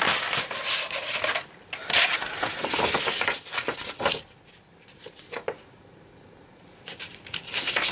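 Paper rustling and crinkling as a rolled poster print is handled and unrolled. The rustling stops for a couple of seconds about halfway, then a few more rustles come near the end.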